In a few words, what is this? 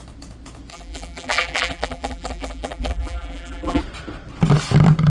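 finger tapping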